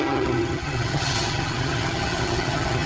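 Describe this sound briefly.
Horn of an approaching BNSF diesel freight locomotive sounding a chord.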